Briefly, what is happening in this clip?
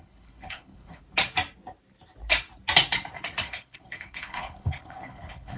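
Rustling and light knocks of things being handled close by.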